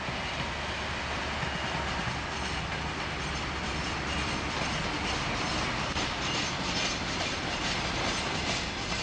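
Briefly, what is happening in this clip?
TEM14 diesel locomotive hauling a short freight train past at speed, the engine and wheels on the rails growing louder as it approaches.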